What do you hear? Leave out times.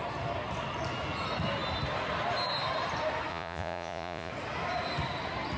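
Volleyballs being hit and bounced, sharp thuds here and there, under steady crowd chatter echoing in a large hall, with short high chirps scattered through.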